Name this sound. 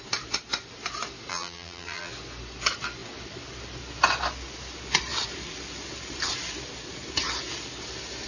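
stir-frying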